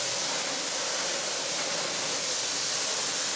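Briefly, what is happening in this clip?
Pressure-washer wand blasting water against a combine harvester: a steady, loud hiss of spray that does not let up.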